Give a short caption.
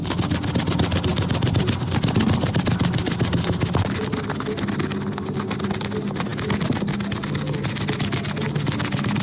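Stiff brush scrubbing a wet, soapy shag rug: a continuous run of fast, scratchy bristle strokes through the foam.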